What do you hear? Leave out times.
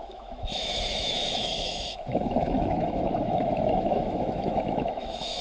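Scuba diver breathing through a regulator underwater. Each breath starts with a short hiss as air is drawn in.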